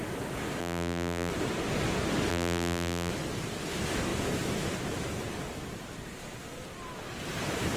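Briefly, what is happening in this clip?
Sea surf.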